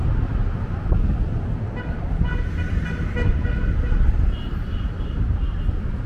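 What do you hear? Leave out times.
City street traffic rumbling steadily.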